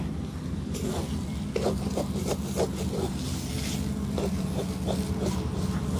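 A metal spatula stirring and scraping mashed potato filling in a steel kadai. It gives a run of short scrapes against the pan from about a second in, over a steady low rumble.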